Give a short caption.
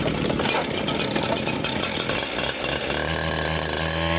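Two-stroke engine of a handheld gas concrete cut-off saw running.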